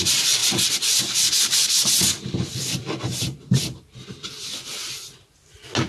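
Hand-sanding a wooden board with an old sheet of fine sandpaper, about 320 grit, in quick back-and-forth strokes. The strokes stop about two seconds in, followed by a hand brushing the board off and a couple of short knocks.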